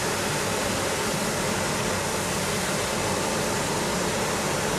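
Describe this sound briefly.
Shopping-basket washing machine running: a steady rush of water spray over the hum of its motor.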